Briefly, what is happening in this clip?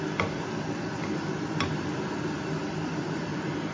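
Home kitchen cooking noises.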